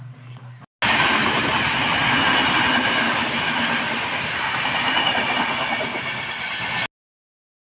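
Passenger train running past a level crossing: a loud, steady rush of wheel and rail noise that starts suddenly about a second in and cuts off abruptly near the end.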